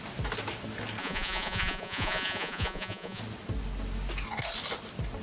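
A crinkly snack packet being handled and crunchy chips being eaten: scattered small crackles and crunches, one louder crackle near the end.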